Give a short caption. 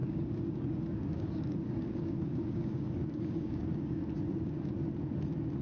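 Steady, unchanging drone inside the cabin of a Boeing 737 in flight: its two CFM LEAP-1B turbofan engines and the air rushing past the fuselage, with most of the sound deep and low.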